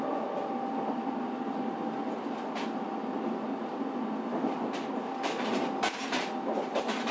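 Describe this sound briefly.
Onboard running sound of a Fukuoka City Subway 2000 series train.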